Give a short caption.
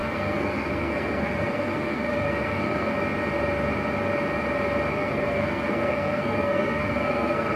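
A steady machine hum with a few faint high whining tones over it, unchanging in level.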